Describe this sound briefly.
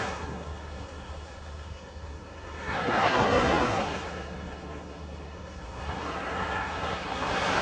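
Small, calm sea waves breaking and washing up a sandy beach.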